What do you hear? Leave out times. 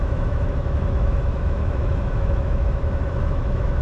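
Volvo semi truck's diesel engine running steadily while driving at an even speed, with tyre and road noise under a constant drone.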